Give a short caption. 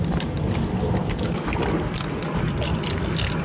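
Irregular small clicks and rustles of a wet nylon cast net being handled and shaken to free small tilapia caught in it, over a steady low hiss.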